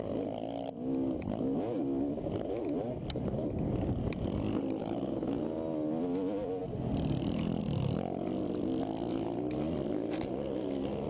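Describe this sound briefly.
Honda CR500AF's two-stroke single-cylinder engine ridden hard on a motocross track, its pitch climbing and dropping over and over as the rider accelerates, shifts and rolls off the throttle.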